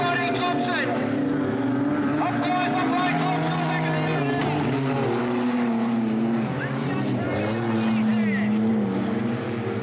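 Wingless sprint car engines racing on a dirt oval, a loud steady run whose pitch rises and falls as the drivers lift for the turns and get back on the throttle.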